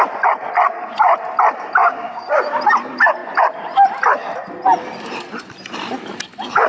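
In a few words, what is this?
dog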